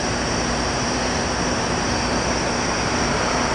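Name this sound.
diesel locomotive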